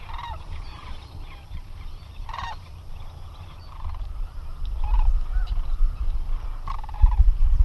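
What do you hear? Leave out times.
A flock of sandhill cranes calling in flight.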